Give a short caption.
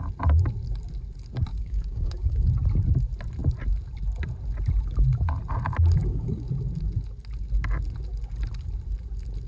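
Water heard through a submerged camera's microphone.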